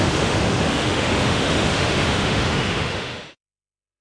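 Ocean surf washing on a beach, a steady rushing that fades out about three and a half seconds in.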